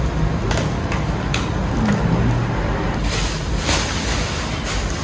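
Clear plastic packaging wrap rustling and crinkling as it is pulled off a folding wheeled cart, with a few short knocks and crackles from handling the cart's metal frame.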